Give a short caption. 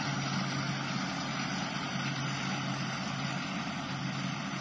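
Rice combine harvester running steadily under load while cutting and threshing rice, a constant diesel engine drone mixed with the hiss and clatter of its machinery.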